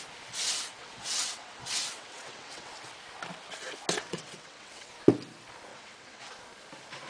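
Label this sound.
cloth rubbing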